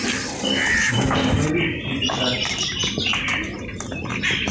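Birds chirping faintly, with a few scattered light clicks.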